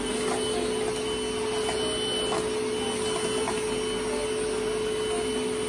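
Deerma cordless handheld vacuum cleaner running steadily with a constant motor hum and whine as its floor brush is pushed over floor tiles. A few light clicks sound now and then.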